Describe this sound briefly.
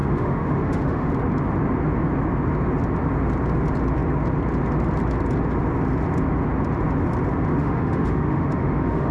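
Steady cabin noise inside an Airbus A321neo: an even, unbroken roar of engines and airflow.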